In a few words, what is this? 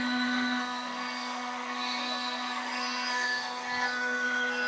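heat gun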